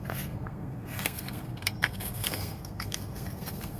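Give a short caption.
Paper seed packets rustling and crinkling as seeds are handled and picked over in a plastic tray, with many small scattered clicks and ticks.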